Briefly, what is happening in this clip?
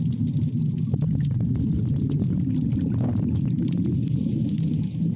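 Underwater sound picked up through an action camera's waterproof housing.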